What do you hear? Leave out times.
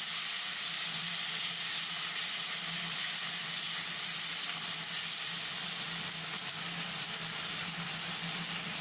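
Onion and green capsicum pieces sizzling steadily in hot oil in a wok and being stirred with a spatula, over a steady low hum.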